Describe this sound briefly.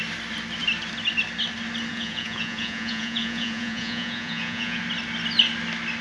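Newly hatched chicks peeping continuously in short, high chirps as they feed, over a steady low hum.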